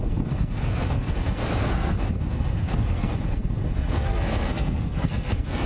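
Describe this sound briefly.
Jet engine noise from an Airbus A330-200 with Pratt & Whitney PW4000 engines on final approach, a steady hiss that swells slightly, under heavy wind rumble on the microphone.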